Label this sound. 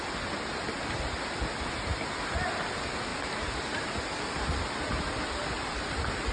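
running water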